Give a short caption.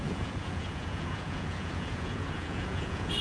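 Broad-gauge diesel locomotive hauling a passenger train, its engine and the train running with a steady low rumble.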